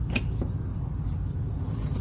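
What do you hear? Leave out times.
Wooden handscrew clamp being set onto a glued-up wooden neck blank and screwed tight: a few scattered light knocks and clicks of wood and metal, over a steady low hum.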